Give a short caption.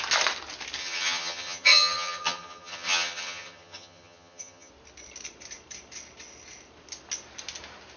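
Steel nuts and washers clinking as they are handled and dropped onto concrete anchor bolts.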